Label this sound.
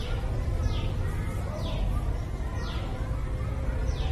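bird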